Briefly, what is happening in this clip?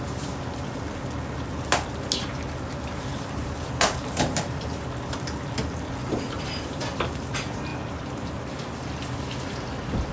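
Irregular metal clanks and scrapes of a wire strainer and ladle against a large carbon-steel wok and steel pots as deep-fried pork is lifted out of the oil and drained.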